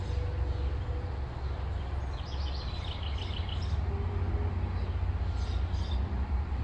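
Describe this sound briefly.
A steady low rumble with birds chirping over it now and then.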